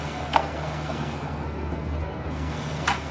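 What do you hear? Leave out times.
Engine of a truck concrete mixer pump running steadily.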